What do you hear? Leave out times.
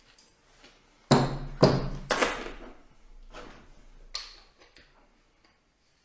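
Brass lance-holder parts handled and set down on a table: scattered metallic clinks and knocks.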